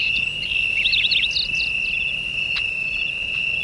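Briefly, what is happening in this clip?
A steady, high, pulsing insect chorus.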